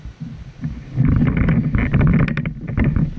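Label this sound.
wind noise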